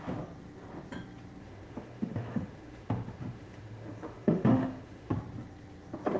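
Dishes and kitchen items clattering and knocking while someone rummages in an upper kitchen cabinet: a string of irregular knocks, the loudest pair about four and a half seconds in.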